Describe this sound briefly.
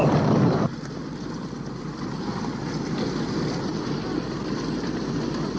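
Battle din: a dense rushing noise of a fighting crowd that cuts in and out in loud stretches.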